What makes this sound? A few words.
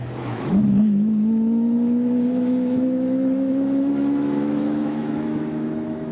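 sports car engine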